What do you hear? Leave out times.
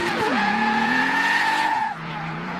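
Turbocharged BMW drift car being driven sideways.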